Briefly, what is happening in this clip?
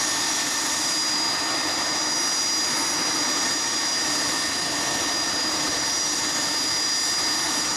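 Steady jet-turbine whine from a regional jet standing for de-icing, a thin high tone over a continuous hiss, unchanging throughout.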